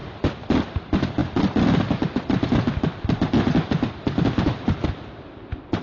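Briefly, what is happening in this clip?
Fireworks display: aerial shells bursting in rapid, dense salvos of bangs.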